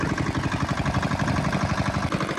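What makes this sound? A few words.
pump engine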